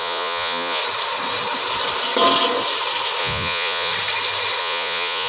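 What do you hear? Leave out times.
Egg frying in hot oil in a pan, a steady sizzle that slowly grows louder, with a cooking spoon or spatula stirring and knocking against the pan.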